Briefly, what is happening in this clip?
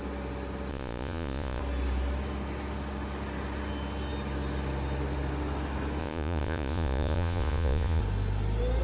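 Komatsu PW130ES wheeled excavator's diesel engine running, its note dipping and coming back up several times as the hydraulic boom is worked.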